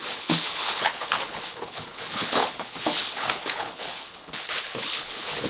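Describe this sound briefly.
Plastic bags and bubble wrap crinkling and rustling as they are stuffed by hand into a cardboard box as packing, an uneven run of crackles and small clicks.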